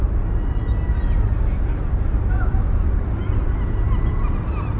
Seagulls, fishing trawlers, cooling units - the typical sounds of a fishing port. Zoom H2.